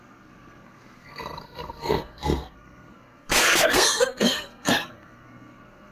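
A man making cough-like vocal noises: a few short, soft sounds about one and a half seconds in, then a loud cluster of about four harsh, coughing bursts about three and a half seconds in.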